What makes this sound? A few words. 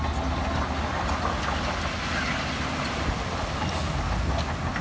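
construction machinery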